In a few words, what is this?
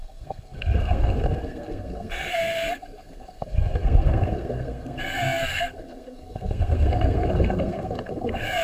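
scuba regulator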